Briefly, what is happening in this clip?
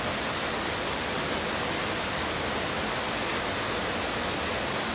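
Heavy rain in a steady, dense hiss, pouring onto roofs and pavement faster than the gutters can carry it off, heard from under a carport.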